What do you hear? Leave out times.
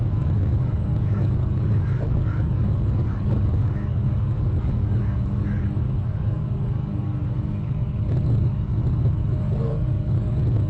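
Steady low rumble of wind buffeting an outdoor nest camera's microphone, with a few faint, short high sounds now and then above it.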